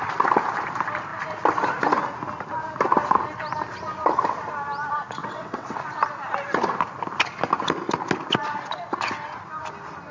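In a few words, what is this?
tennis ball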